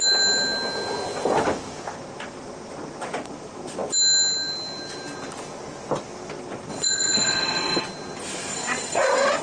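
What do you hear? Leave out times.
Interior running noise of an Isuzu Erga PJ-LV234L1 diesel city bus under way.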